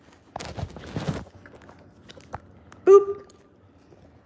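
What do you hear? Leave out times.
Six-week-old Labrador puppy mouthing and chewing right at a phone's microphone, with rubbing and handling noise.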